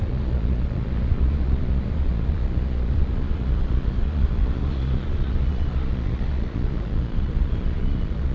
Walking along the outside of the stadium, Noise Generator and TV satellite trucks noise
Da’an District, Taipei City, Taiwan